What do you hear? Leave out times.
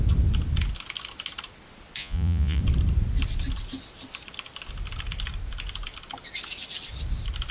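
Rubbing and handling noise in several low stretches, with short runs of light clicking over them.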